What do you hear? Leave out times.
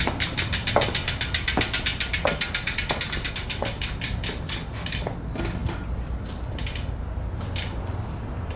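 Road bike's rear freewheel ticking.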